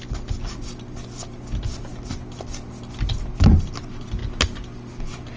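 A stack of baseball trading cards being flipped through by hand: a string of light clicks and slides as each card is pushed off the stack, with one louder thump a little before three and a half seconds in, over a faint steady hum.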